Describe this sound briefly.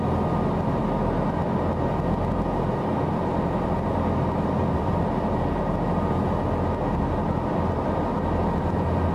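Passenger boat's engines running steadily under way, heard from inside the cabin: a constant low hum with a steady high whine over the rush of the hull through the water.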